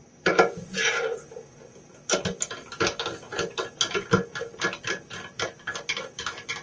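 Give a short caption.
Phillips screwdriver tightening the brush-clamp screws on a 7.2-inch Ametek vacuum motor.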